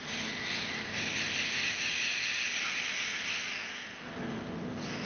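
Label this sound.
electric drill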